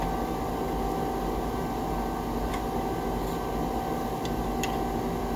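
Steady machine hum with a constant tone, and a few faint clicks as the pieces of a crushed plastic turner's cube are set down on the steel plate of a hydraulic press.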